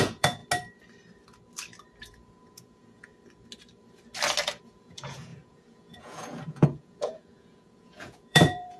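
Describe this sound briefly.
Eggs cracked one at a time on the rim of a glass mixing bowl.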